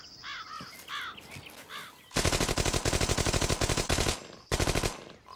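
Machine gun firing two bursts of rapid automatic fire: a long burst of about two seconds, then a short burst half a second later.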